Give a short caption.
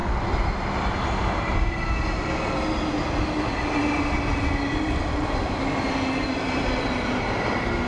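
A Volvo city bus drives past with a steady engine hum.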